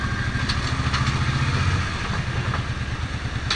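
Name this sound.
motorcycle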